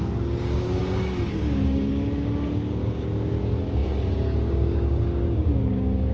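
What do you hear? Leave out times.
A drag-racing vehicle's engine at full throttle down the strip.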